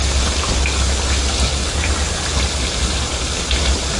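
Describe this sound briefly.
Strips of pastry dough frying in shallow seed oil in a pan, a faint steady sizzle, with a few light clicks of tongs.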